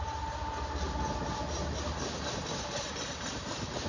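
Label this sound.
freight train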